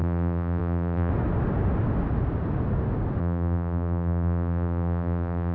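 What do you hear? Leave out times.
Large waterfall with a steady rushing roar of falling water.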